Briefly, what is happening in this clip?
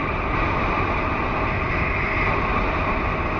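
Honda NC750X's parallel-twin engine running as the motorcycle pulls away and gathers speed, with a rushing road noise that builds steadily as it goes faster.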